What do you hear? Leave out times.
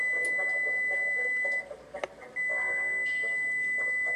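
Electric range's oven timer beeping.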